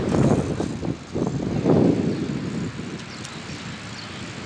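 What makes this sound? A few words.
traffic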